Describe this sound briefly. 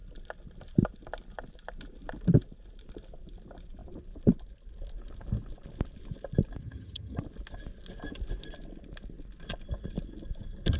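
Muffled water sounds, as heard underwater, with frequent sharp clicks and pops.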